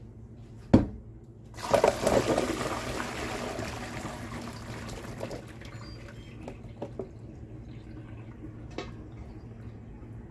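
Water and pieces of watermelon rind poured from a pot into a colander in a stainless steel sink. A single knock about a second in, then a loud rush of splashing water that fades over a few seconds into dripping and a few light clinks.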